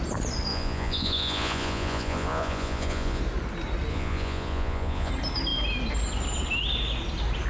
Borbeck - Mitte, Essen, Deutschland - essen, schloß borbeck, lake with ducks
Im Schloßpark Borbeck an einem Ententeich.
In the Park of Schloß Borbeck at a lake with ducks.
Projekt - Stadtklang//: Hörorte - topographic field recordings and social ambiences
Essen, Germany, 18 April